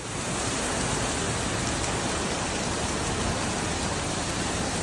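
Heavy rain pouring onto a flash-flooded street with floodwater rushing across it: a steady hiss that fades in quickly at the start.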